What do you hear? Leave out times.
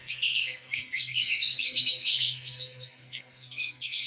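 Caged lovebirds chattering.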